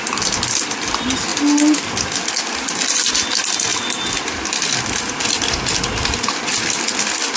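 Plastic snack packet crinkling and rustling in the hand: an irregular crackle of small clicks.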